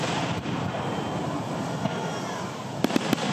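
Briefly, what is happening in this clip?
Aerial firework shells bursting.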